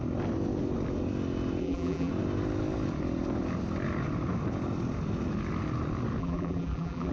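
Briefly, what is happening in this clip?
Dirt bike engine running hard, heard from on board, its pitch rising and falling steadily with throttle and gear changes.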